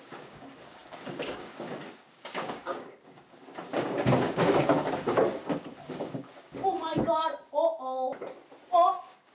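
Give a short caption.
A boy's voice mumbling, laughing and coughing, with the cardboard of a large shipping box rustling and bumping as he climbs into it.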